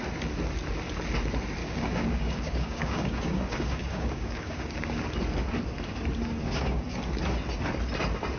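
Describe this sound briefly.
Caterpillar 320D excavator at work: its diesel engine running steadily under load, with frequent knocks and clatter as the bucket digs into rock and soil.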